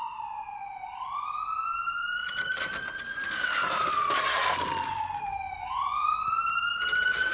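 A siren wailing, its pitch slowly falling and rising twice and then holding high near the end, over a rattling of a toy fire truck's plastic wheels rolling along a plastic ramp.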